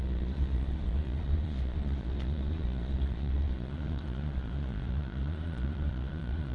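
Steady low rumble and hiss inside the cabin of the 500 series Hello Kitty Shinkansen, with a faint thin whine joining about halfway and a single click near the start.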